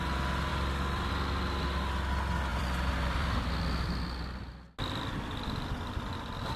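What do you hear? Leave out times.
Ford 4600 tractor's three-cylinder engine working hard under a very heavy trolley load.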